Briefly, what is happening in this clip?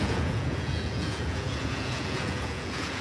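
Double-stack intermodal freight train rolling past at close range: steel wheels on the rail, a steady rumble with clicking over the joints.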